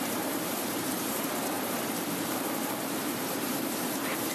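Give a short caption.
Water spraying steadily from a grooming-tub hose sprayer onto a wet dog and the stainless steel tub.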